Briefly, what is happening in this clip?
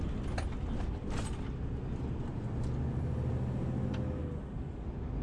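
Renault T 460 truck's six-cylinder diesel engine running under way, steady and loud.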